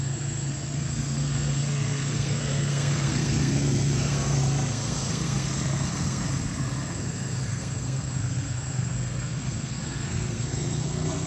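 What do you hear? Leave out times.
A motor vehicle engine running steadily.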